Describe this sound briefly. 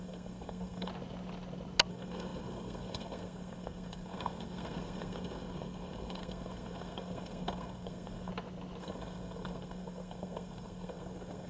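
Heavy rain pattering, heard from behind a window pane as a dense stream of small drop ticks over a steady low hum.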